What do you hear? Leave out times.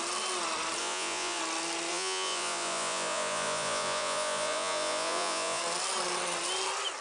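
Worx 40-volt cordless electric chainsaw with an 18-inch bar cutting into a trunk.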